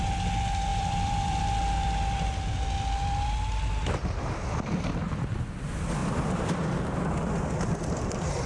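P-51 Mustang sliding through a crop field in an engine-out forced landing: a deep rumble of the airframe running over the ground, with grain and stalks rushing and crackling against the canopy. A steady high tone sounds until about three and a half seconds in, rising slightly, then cuts off with a click.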